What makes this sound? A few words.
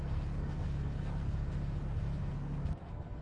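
winch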